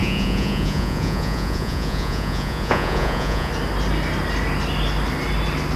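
A single small-calibre rifle shot from a shooting range cracks about two and a half seconds in, with a short echo trailing after it. Crickets chirp steadily throughout, and a bird calls briefly near the start.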